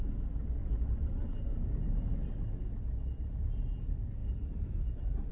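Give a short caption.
Steady low rumble of vehicle engine and road noise, heard while riding in a car through city traffic.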